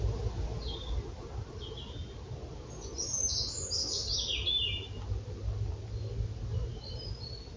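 Small woodland songbirds calling: scattered short, high chirps, and a quick run of notes falling in pitch about three and a half seconds in. One sharp click near the end.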